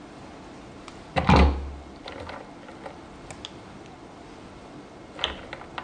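Glassware being handled while lemon slices and glass straws are set onto the drinks: a loud dull knock about a second in, a few small clicks after it, and a short ringing clink of glass near the end.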